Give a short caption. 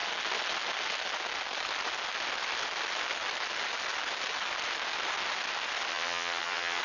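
A beehive fireworks tower's main battery firing: thousands of bottle rockets launching and bursting at once, merging into one dense, unbroken crackle that holds steady with no pauses.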